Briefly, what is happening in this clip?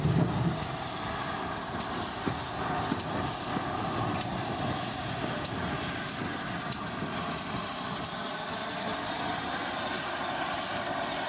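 GWR 2884 Class 2-8-0 steam locomotive No. 3822 with steam escaping in a loud, steady hiss.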